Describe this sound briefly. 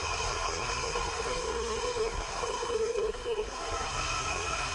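BMW R 1200 GS flat-twin boxer engine running at low town speed, heard from on the bike: a steady drone.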